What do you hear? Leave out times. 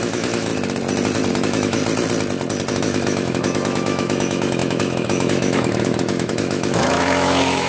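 Small 25cc Echo two-stroke string-trimmer engine on an RC truck being started: two brief bursts.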